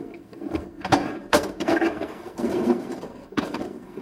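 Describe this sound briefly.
Indistinct, muffled voices and a toddler's babble, with repeated knocks and clatters throughout.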